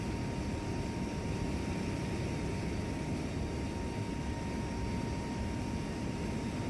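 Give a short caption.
Steady noise of an aircraft in flight, engine drone and rushing air, unchanging throughout, with a constant tone running through it.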